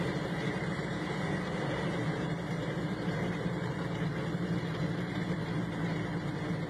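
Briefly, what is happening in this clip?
A World War II Allis-Chalmers high-speed artillery tractor's engine running steadily as the tractor drives along, heard from inside its cab as an even, unchanging drone.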